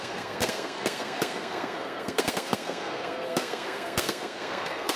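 Fireworks display: irregular sharp bangs of bursting shells, a dozen or so, sometimes two in quick succession.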